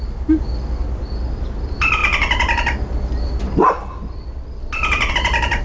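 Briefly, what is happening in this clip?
Animal sound clips played from a cell phone's speaker.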